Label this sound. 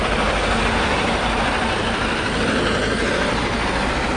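truck engine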